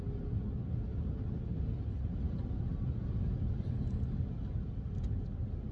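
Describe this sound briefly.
Steady road and tyre rumble inside the cabin of a Rivian R1T electric pickup under way.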